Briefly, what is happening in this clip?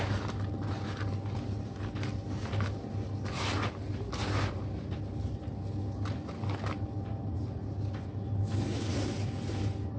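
Gloved hands crumbling lumps of dry red sand and letting it pour back onto loose sand: irregular soft crumbling swishes and trickles, over a steady low hum.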